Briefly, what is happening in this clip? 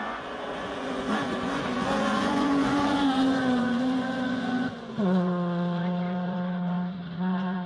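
Honda Civic hatchback rally car passing at speed on gravel.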